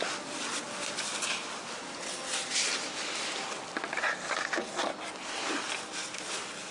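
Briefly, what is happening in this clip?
Cloth rag rubbing and rustling over a plastic ignition coil and its rubber boot as it is wiped clean, with scattered light clicks and knocks as the plastic part is handled.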